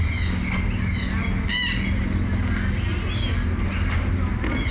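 Birds chirping in short scattered calls, including a quick trill about one and a half seconds in, over a steady low background rumble. A few light clicks come near the end.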